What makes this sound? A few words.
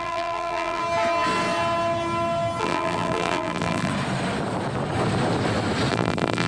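train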